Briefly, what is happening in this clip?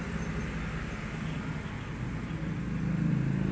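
A vehicle engine running steadily amid traffic noise.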